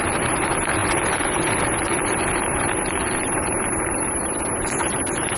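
Wheels of a rig pulled by two huskies rolling steadily over a dirt-and-gravel path: a continuous rumbling hiss with scattered small clicks.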